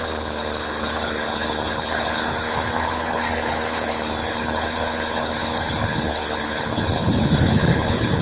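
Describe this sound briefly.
Petrol chainsaw cutting a hole through river ice.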